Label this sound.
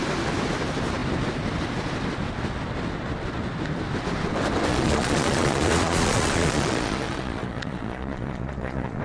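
wind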